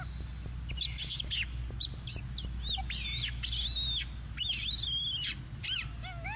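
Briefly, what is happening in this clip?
Many short, high-pitched animal calls that glide up and down in pitch, over a low steady rumble.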